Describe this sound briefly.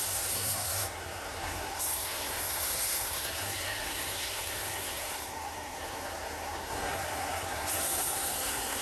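Bench belt sander running with a steady motor hum as small pine blocks are pressed against the moving belt, the sanding hiss swelling and easing as the wood meets the belt.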